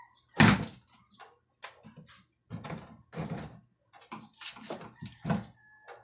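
A string of knocks and clicks from hands and a tool working on the plastic housing of a twin-tub washing machine's spin dryer, the loudest a sharp knock about half a second in, over a faint steady low hum.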